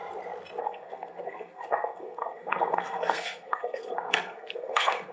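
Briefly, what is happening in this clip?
Potato wedges dropping into a steel pot of boiling water and a metal spoon stirring them: irregular splashes and clinks against the pot.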